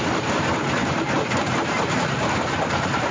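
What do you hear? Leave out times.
Stone jaw crusher running, its belt-driven flywheel turning. Loud, steady clatter and crunching as stone is broken between the jaws.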